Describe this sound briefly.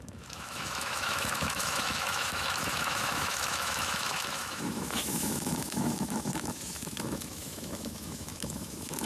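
Garlic butter and king crab legs sizzling on a charcoal kettle grill, with scattered crackles and pops.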